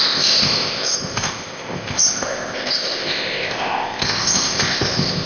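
Basketball game in play: the ball bouncing on the court several times, with short high sneaker squeaks and voices in the background.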